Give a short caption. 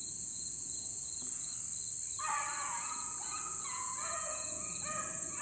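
A pack of beagles baying on a rabbit's trail.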